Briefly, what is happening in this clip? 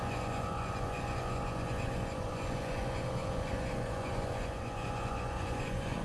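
49cc motorized-bicycle engine running at a steady pitch.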